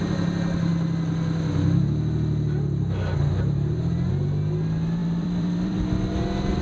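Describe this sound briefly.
Front axle of a 1989 Toyota pickup running in four-wheel drive: a steady pitched drone that slides up and down with road speed over a rushing noise.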